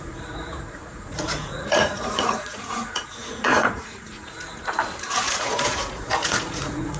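Glass jars and other bathroom accessories being set down and shifted on a plastic trolley shelf: a few light clinks and knocks over faint handling noise, the sharpest about two seconds in. The sound cuts off just before the end.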